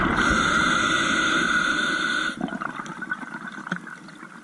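Scuba diver's exhaled bubbles rushing out of the regulator, a loud burst that stops about two and a half seconds in, followed by quieter underwater background with faint clicks.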